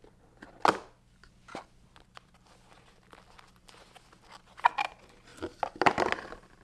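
A cardboard gift box and a new wallet being handled during unboxing: short rustles, scrapes and knocks, loudest about half a second in and again around five and a half seconds in, over a faint steady low hum.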